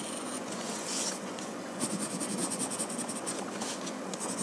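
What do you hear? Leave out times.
Graphite pencil shading on a paper card: the lead scratching faintly and unevenly against the paper in repeated strokes.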